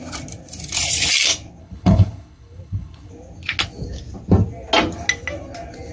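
Steel tape measure retracting with a short, loud zip about half a second in, then a knock as it is put down, followed by a few light knocks and clicks of tools being handled on the table.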